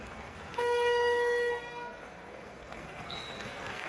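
Basketball arena horn sounding one steady blast, about a second long, over the murmur of the crowd in the hall.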